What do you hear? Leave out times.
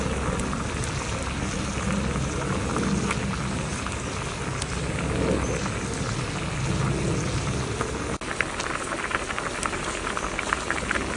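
Water boiling hard in a steel wok of duck eggs and snails over a wood fire: a dense, steady bubbling and crackling.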